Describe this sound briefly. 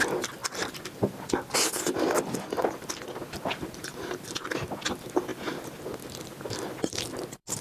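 Close-miked eating sounds played at triple speed: black bean noodles slurped and chewed in quick, irregular bursts, with a fork scraping on a metal plate.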